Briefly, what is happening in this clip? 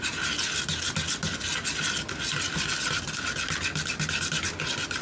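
A metal palette knife stirring and scraping thick paint around the inside of a plastic cup, a continuous rapid scraping with a steady high squeak in it, as red is mixed into purple.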